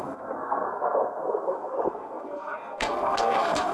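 Men's voices talking in Russian, then about three seconds in a sudden, louder burst of noise with several sharp cracks.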